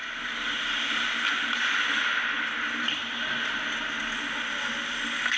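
Ice hockey play in an arena: a steady hiss of rink noise with sharp clacks of sticks and puck, one about three seconds in and another near the end.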